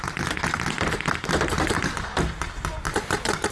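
Paintball markers firing, a rapid, uneven string of sharp pops.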